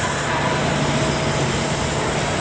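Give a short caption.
SCT freight train passing close by on a curve.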